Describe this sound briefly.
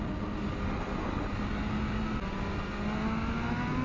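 Sport-bike engine pulling hard as the motorcycle accelerates up through the gears, its pitch climbing in long sweeps and dipping at the changes, over steady wind rush.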